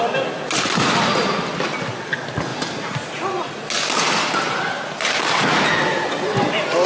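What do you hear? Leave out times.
Badminton rally.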